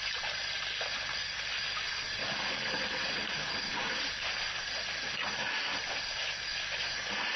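African elephants at a waterhole: soft splashes, swishes and trickling water, with small clicks, over a steady hiss. Two louder swishing swells come about two-thirds of the way through and near the end.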